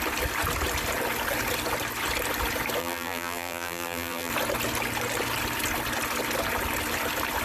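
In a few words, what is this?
sluice water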